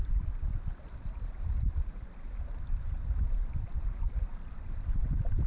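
Shallow stream flowing over stones, a steady watery hiss, with wind buffeting the microphone in uneven low gusts.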